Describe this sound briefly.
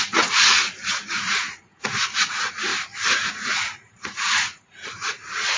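A cloth scrubbing a wet plastic sheet in quick back-and-forth strokes, wiping grime off with cleaning liquid.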